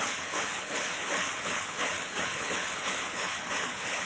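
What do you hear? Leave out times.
Cab sound of a K-36 narrow-gauge 2-8-2 steam locomotive working hard upgrade with a heavy train: a steady rhythm of exhaust beats over the constant hiss of steam and clatter of the engine.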